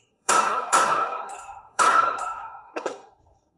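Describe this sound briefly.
Hammer striking a steel square-tube frame.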